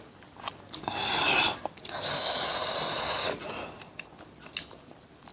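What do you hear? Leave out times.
Close-miked eating: chewing and crunching food by mouth, with small clicks as fingers pick at rice on a tray.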